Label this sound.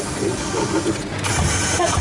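bionic finger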